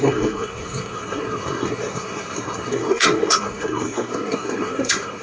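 Metal spoon clinking against a stainless steel plate while stirring paneer cubes in a wet masala paste: two sharp clinks about two and a half seconds in and three more near the end.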